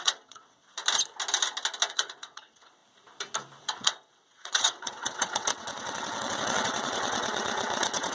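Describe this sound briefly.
Small air-cooled gasoline engine pull-started by its recoil rope.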